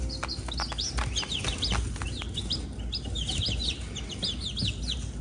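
A brood of baby chicks peeping continuously, many short high chirps overlapping several times a second.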